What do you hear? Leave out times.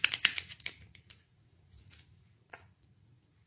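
Knife cutting fresh fruit and vegetables.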